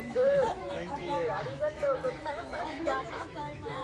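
People talking, with chatter that has no clear words.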